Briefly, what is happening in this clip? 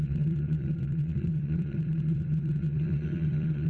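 Steady travel noise from a camera moving along a road: a constant low drone with wind and road rumble that does not change in pitch or loudness.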